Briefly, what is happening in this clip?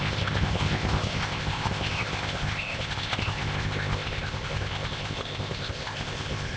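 Small electric motor of a miniature water pump humming steadily while a thin stream of water pours from a tube and splashes into a plastic basin of water.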